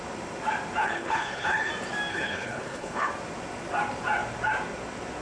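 An animal's calls in the background: a few short high calls, one longer drawn-out falling call about a second in, and a quick run of short calls near the end.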